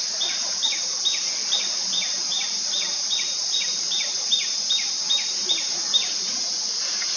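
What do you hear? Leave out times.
Steady high-pitched drone of a tropical insect chorus.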